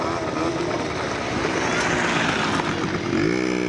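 Motocross motorcycle engines running, with one revving up in a rising pitch near the end.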